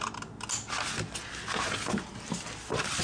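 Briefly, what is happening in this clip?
Scissors cutting through a folded sheet of paper in a run of short snips, with the paper rustling as it is handled and smoothed flat.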